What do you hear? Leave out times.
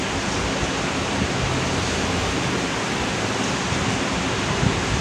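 Steady rushing background noise with a faint low hum underneath.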